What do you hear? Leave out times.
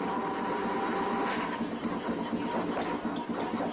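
Iyotetsu Type 50 tram running under power, its nose-suspended traction motors giving a steady whine over the rumble of the car.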